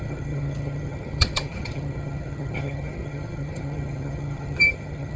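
A few light clicks and taps of handling at a repair bench, with one short, high beep near the end, over a steady low hum.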